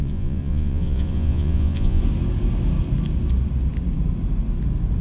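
A kitten licking and chewing rice, heard as a few faint, irregular wet mouth clicks over a steady low rumble.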